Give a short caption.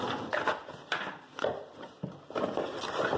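Cardboard packaging being handled: a run of irregular scrapes, taps and knocks as cardboard inserts are lifted and plastic powerline adapters are pulled out of the box.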